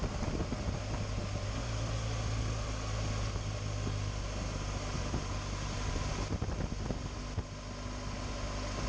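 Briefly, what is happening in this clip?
BMW R 1200 GS boxer-twin engine running steadily at road speed, heavy wind rushing and buffeting over the microphone.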